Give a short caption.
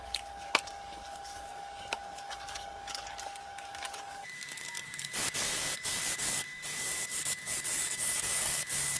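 Gloved hands scrubbing the rusty steel plate of a handsaw, back and forth, to clean off rust.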